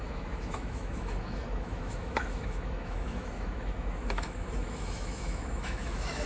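Light metal clicks of an Allen key working the mounting bolts of a hydraulic disc-brake caliper, a few scattered ticks a second or more apart, over a steady low background hum.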